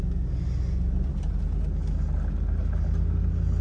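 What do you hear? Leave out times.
Keys jangling and clicking.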